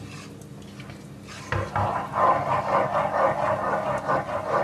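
Wooden spoon stirring a thick custard of milk, condensed milk and cornstarch in a metal pot, with creme de leite being mixed in. Quiet at first, then quick, repeated stirring strokes start about one and a half seconds in.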